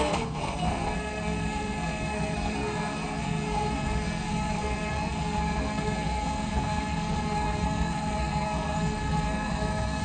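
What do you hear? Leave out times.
Stepper motors of a homemade CNC milling machine whining as its axes move. The whine comes in stretches with a changing pitch.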